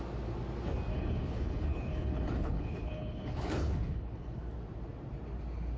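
E233 series 5000 commuter train's door chime repeating for about two seconds, then the sliding doors slamming shut with a loud thump a little over three and a half seconds in, over the steady hum of the stopped train.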